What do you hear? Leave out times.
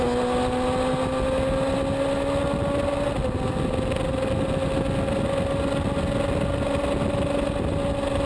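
Suzuki GSX-R750 inline-four sportbike engine running at high revs under load at track speed. Its pitch climbs slowly and holds steady for a long stretch.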